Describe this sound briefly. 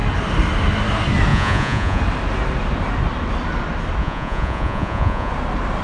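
City road traffic: a steady rumble and hiss of passing vehicles.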